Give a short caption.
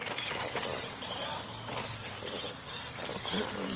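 Radio-controlled monster truck driving over turf and ramps, its motor whining up and down with the throttle, with a few sharp knocks as it hits the obstacles and lands.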